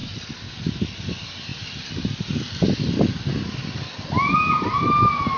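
JXD 806 toy RC motorbike's small electric motor whirring as it drives over floor tiles, over a run of soft low thumps. About four seconds in, two loud rising-and-falling cries stand out, one right after the other.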